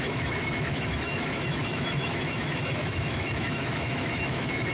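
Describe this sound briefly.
Helicopter in flight, heard from inside the cabin at the open door: steady engine and rotor noise with rushing wind and thin, steady high whining tones.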